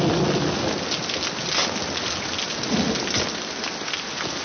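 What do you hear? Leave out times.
Rain falling steadily.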